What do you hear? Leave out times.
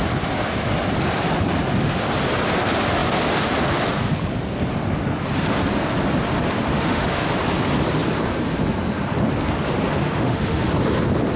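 Surf washing onto a sand beach, mixed with wind buffeting the microphone.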